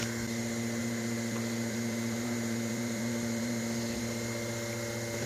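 A steady electrical hum with several evenly spaced tones, unchanging in level throughout.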